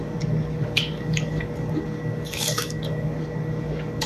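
A man eating papaya salad with raw vegetables: faint chewing and mouth smacks, with a few sharp clicks and a short crackle a bit past halfway.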